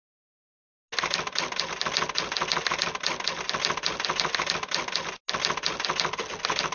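Mechanical typewriter keys striking in a quick, even run of clicks, about four or five a second, starting about a second in, with a brief break midway.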